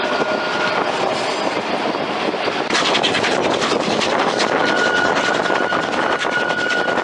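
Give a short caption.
Passenger train running along, heard from an open coach window: the steady rumble and clatter of wheels on the rails.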